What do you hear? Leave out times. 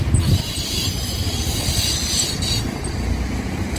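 Street traffic: a steady low engine rumble.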